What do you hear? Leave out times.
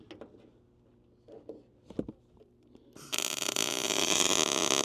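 Wire-feed (MIG) welder arc crackling steadily as a steel chain is welded onto a sheet-metal toolbox.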